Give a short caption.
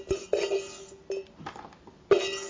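Food-prep handling sounds: hands tossing oiled parsnip peelings in a stainless steel bowl.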